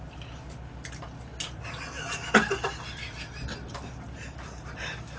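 Mealtime noises from men eating from plastic takeout containers: scattered clicks of chopsticks and containers, with breathy snickering laughter. One sharp, louder burst comes about two seconds in.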